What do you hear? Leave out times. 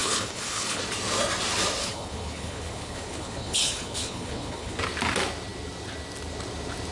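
Plastic food packaging being handled: a black plastic microwavable meal tray clicking and knocking, with crinkling from its plastic film lid and wrapper. A few louder knocks stand out.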